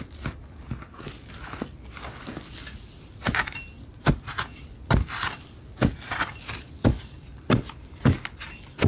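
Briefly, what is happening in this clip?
A digging tool chopping into earth and roots to dig out a wild yam tuber.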